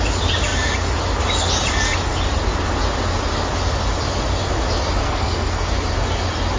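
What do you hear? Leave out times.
Cicadas shrilling in chorus in a persimmon orchard at the height of summer.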